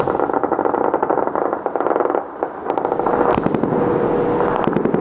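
Rapid automatic anti-aircraft machine-gun fire, tracer rounds shot at Shahed attack drones. The bursts come in quick succession, with a brief lull about two and a half seconds in.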